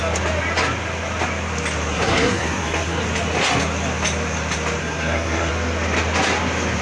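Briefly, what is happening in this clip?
Hydraulic excavator's diesel engine running steadily while its bucket breaks up a brick-and-concrete building, with knocks and crashes of masonry at irregular intervals.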